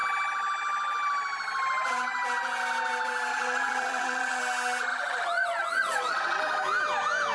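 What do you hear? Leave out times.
Several fire-apparatus sirens sounding at once, their wails overlapping and sliding up and down in pitch.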